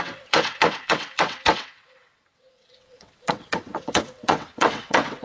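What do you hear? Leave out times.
Hammer driving nails into wood.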